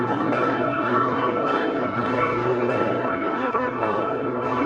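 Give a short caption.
Five large bronze church bells ringing together in a partial peal, cast by Pfundner in 1961 and tuned to A, B, C-sharp, E and the A an octave above, the largest weighing about 3.1 tonnes. Strokes overlap without a break over a sustained low tone.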